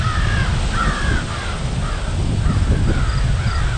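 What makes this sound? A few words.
crow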